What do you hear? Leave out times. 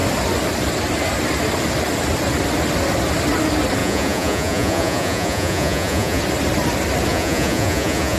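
Steady rush of water from a tall indoor waterfall, a sheet of water pouring down a wall into a pool.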